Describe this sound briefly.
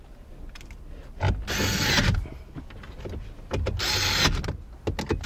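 Power screwdriver driving the four Phillips-head screws that hold a car radio head unit in the dash.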